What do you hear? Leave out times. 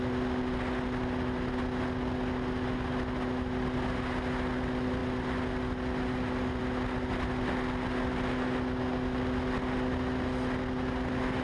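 A vehicle engine droning steadily under a rushing noise.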